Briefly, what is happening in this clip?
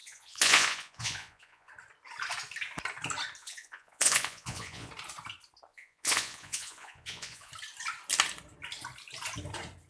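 Water splashing and sloshing as small black siput sedut snails are washed by hand in a basin of water under a running tap, in irregular surges with sharp clatters between them.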